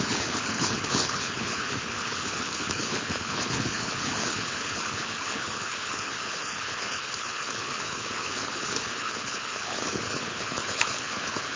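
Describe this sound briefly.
Meat sizzling on a wire grill over hot charcoal.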